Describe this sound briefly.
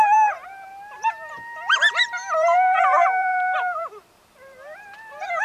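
Coyotes howling and yipping, with several wavering, overlapping calls sliding up and down in pitch.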